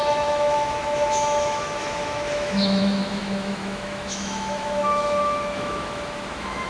harp + bids in a church